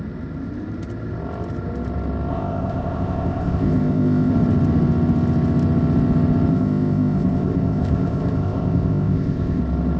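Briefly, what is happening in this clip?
Caterpillar C13 diesel engine of an MCI D4500CL coach accelerating.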